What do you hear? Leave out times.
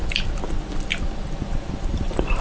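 Close-miked mouth sounds of eating spicy cold noodles.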